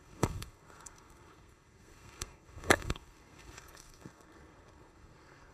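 Golf iron striking a ball off the sand of a waste bunker: a single sharp hit about half a second in, on a decelerating swing that the golfer afterwards calls a full decel. Another sharp click follows about three seconds in.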